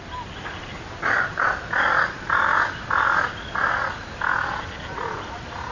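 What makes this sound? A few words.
bird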